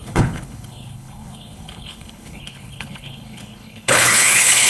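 A sharp knock about half a second in, then a corded circular saw starts abruptly about four seconds in, its whine climbing as the motor spins up, and cuts into the wooden wall siding.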